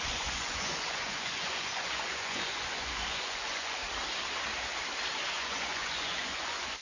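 Small rocky creek running steadily over stones in a low cascade, a constant rushing that cuts off suddenly near the end.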